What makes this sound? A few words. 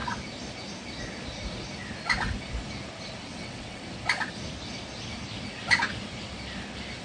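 junglefowl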